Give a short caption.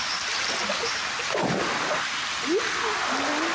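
People wading knee-deep into a shallow creek, the water swishing and trickling around their legs. A few short vocal cries break through.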